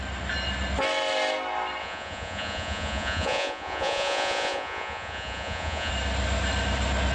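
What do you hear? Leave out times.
Union Pacific SD70ACe locomotive's Nathan K5LA five-chime air horn sounded in a horn show.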